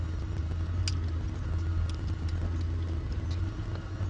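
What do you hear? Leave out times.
Light, scattered clicks of 3D-printed plastic cable-chain links being handled and fitted onto cables.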